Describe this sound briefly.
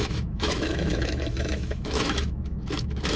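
A steady low rumble inside a car cabin.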